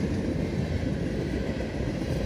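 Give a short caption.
Air horn of a freight train's lead EMD SD70MAC locomotive sounding a long blast, a short blast and another long blast.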